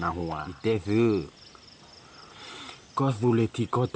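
A man talking, with a pause of about a second and a half in the middle before he speaks again. Faint, evenly repeating insect chirps run underneath and are heard most in the pause.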